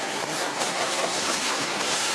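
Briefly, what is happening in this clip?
A moving boat.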